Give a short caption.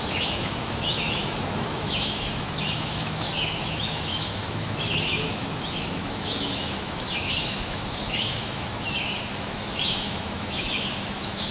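Night chorus of chirping insects.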